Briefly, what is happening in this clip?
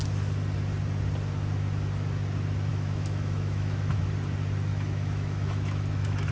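A steady low hum, with a few faint clicks and taps scattered through it.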